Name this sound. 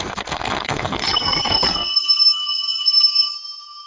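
bell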